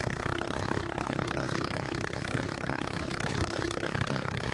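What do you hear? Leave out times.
Steady engine noise from a Suzuki King Quad 700 ATV on tracks and its front-mounted snowblower, clearing snow as it moves along.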